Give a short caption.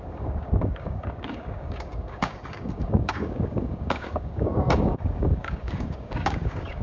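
Stunt scooter rolling on skate park concrete: a steady wheel rumble broken by many sharp clacks as the deck and wheels strike the ground and a ledge during trick attempts.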